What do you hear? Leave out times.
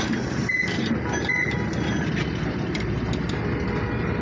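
A vehicle engine running steadily.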